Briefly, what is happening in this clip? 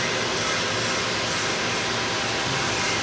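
Steady hiss with a faint hum from a cylinder head grinding and milling machine running, its level even throughout.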